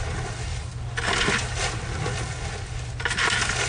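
Mulch rustling and crunching as it is spread around newly planted raspberry canes, in two short bursts about a second in and past three seconds, over a low steady rumble.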